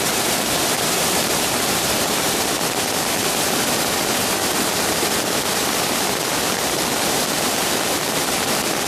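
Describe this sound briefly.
Rain-fed runoff pouring down a small rocky waterfall: a steady rush of falling water.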